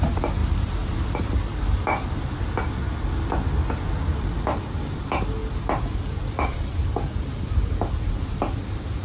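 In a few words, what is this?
spatula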